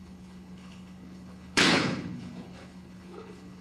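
A balloon bursting with a single loud bang a little under two seconds in, dying away over about a second, over a steady low hum.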